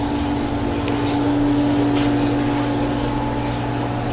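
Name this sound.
machine hum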